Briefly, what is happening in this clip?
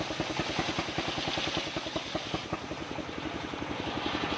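Engine-driven assembled circular saw running steadily, its engine making a rapid, even pulse.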